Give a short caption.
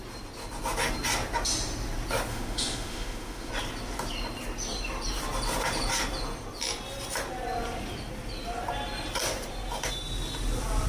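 Kitchen knife cutting onion and tomato on a cutting board.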